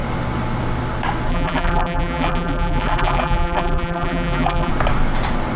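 Irregular clicks of a computer keyboard and mouse, a dozen or so single clicks and short runs, over a low steady hum.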